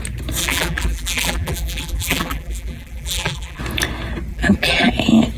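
Pages of a spiral-bound sticker book being turned and handled: soft paper rustles and crinkles of the sticker sheets, with many small irregular ticks.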